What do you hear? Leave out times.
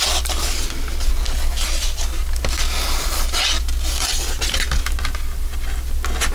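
Paper rustling and crinkling as a paper jewelry bag and a printed card are handled, in irregular swells with scattered sharp clicks and taps. A steady low hum runs underneath.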